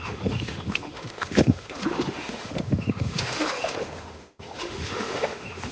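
Water sloshing and knocking irregularly against the hull of a small inflatable boat as it moves along the shore. The sound breaks off for an instant about two-thirds of the way through.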